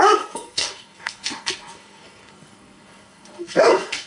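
Bernese mountain dog barking: one loud bark just after the start and another, falling in pitch, near the end, with a few softer short barks in between and a lull of about a second and a half.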